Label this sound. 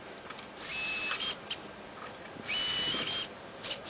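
cordless drill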